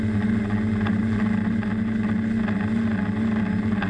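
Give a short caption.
Quadcopter's electric motors and propellers buzzing steadily, recorded from on board, the pitch rising and falling slightly as the throttle changes.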